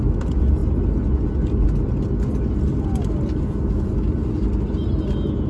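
Steady low rumble of cabin noise inside an Icelandair Boeing 737 MAX 9 on the ground after landing, with a few faint short chirps above it.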